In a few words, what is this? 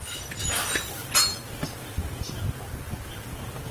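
power tool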